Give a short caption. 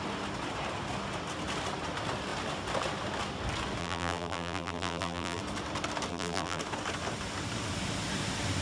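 Plastic bottle washing and recycling line running: a steady wash of machine and water noise.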